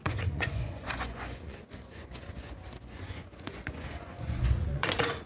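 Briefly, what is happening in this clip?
Handling noise of a hand rubbing and bumping on a paper notebook.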